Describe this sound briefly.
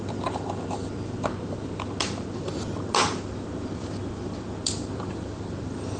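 Scattered sharp clicks and snaps from handling a Canon EOS R5 as a CFexpress card is pushed into its slot.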